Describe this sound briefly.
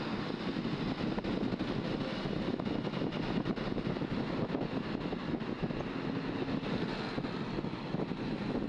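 Steady road traffic noise heard on the move, with wind on the microphone, passing close beside a coach among motorcycles and cars.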